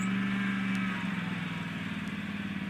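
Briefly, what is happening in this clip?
Riding lawn mower engine running steadily.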